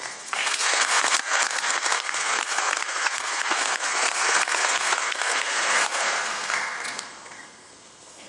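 Large audience applauding. The clapping swells about half a second in and dies away near the end.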